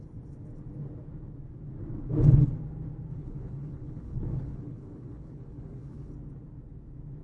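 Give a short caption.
Peugeot 208 cruising on the highway at about 110 km/h, heard from inside the car: a steady low drone of engine and tyre noise.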